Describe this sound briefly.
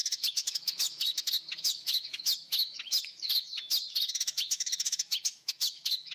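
Long-tailed shrike (cendet) singing: a fast, scratchy chatter of sharp high notes.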